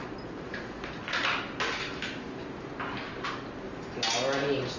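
Clicks and knocks of a plastic printer tray being fitted into a photo booth's metal cabinet, then a louder rattling metal clatter about four seconds in as the cabinet's side door is swung shut.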